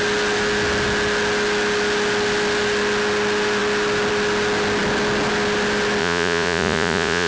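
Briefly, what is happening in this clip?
A Drift X170 powered parachute's engine and propeller running steadily at high power: a loud, even drone whose pitch holds constant.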